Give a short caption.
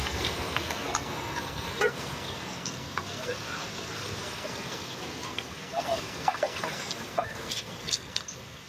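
Street ambience.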